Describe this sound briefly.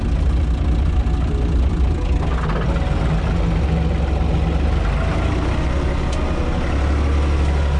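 UTB 445 tractor's four-cylinder diesel engine running steadily, heard from inside the cab.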